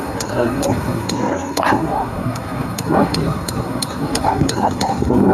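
People's voices in the background, not close to the microphone, with a string of light high ticks. A rush of noise comes in near the end.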